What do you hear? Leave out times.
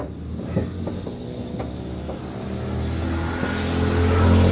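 A motor vehicle passes by.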